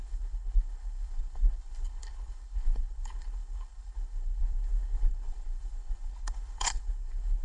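Scattered small clicks and rustles of handling over a steady low rumble, then two sharper clicks about six and a half and seven seconds in, the second the loudest.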